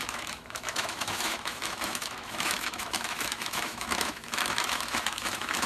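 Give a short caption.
Stiff, parchment-like wrapping paper crinkling and rustling as hands pull it open off a wrapped rifle barrel.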